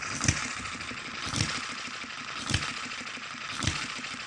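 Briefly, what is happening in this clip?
One-third scale model of a New Holland hopper-cooled gas engine running steadily.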